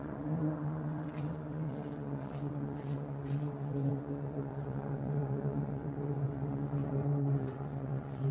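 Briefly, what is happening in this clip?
A formation of single-engine propeller aircraft passing overhead, their engines running in a steady drone.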